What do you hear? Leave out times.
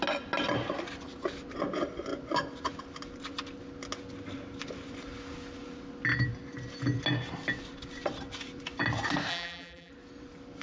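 Steel brake parts clinking and knocking as a brake disc and plates are handled and fitted into a tractor's dry-disc brake housing.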